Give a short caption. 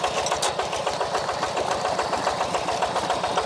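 Two-wheel hand tractor's engine running steadily under load, in an even, rapid pulse, as it plows through flooded paddy mud.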